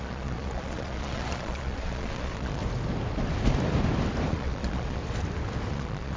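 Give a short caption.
Wind buffeting the microphone in irregular gusts, over the steady hiss of choppy sea water.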